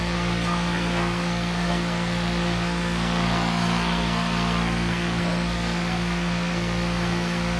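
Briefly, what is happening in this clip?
Steady electrical mains hum over faint background hiss, unchanging throughout.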